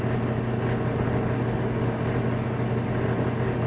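A steady low hum with an even background hiss, unchanging throughout, with no knocks or cutting sounds.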